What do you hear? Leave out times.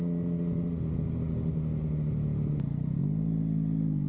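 Yamaha MT-09's inline three-cylinder engine through an Akrapovic exhaust, heard from the rider's seat while riding.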